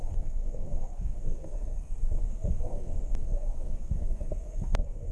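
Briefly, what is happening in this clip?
Stream water heard through an underwater microphone.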